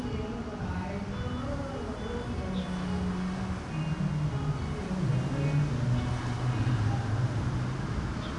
Labor Park, Kaohsiung - Community Centre
An old man is singing traditional folk songs, Sony PCM D50
高雄市 (Kaohsiung City), 中華民國